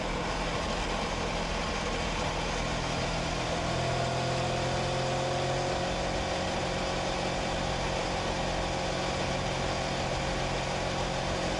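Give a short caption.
Kawasaki Versys 650's parallel-twin engine running under way at road speed.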